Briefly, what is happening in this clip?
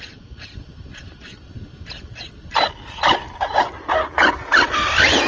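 Arrma Notorious RC truck on 6S being driven hard.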